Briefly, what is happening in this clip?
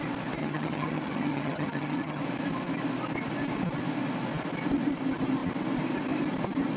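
Fire engine's diesel engine running at pumping speed, a loud steady drone while it supplies water to the hose lines.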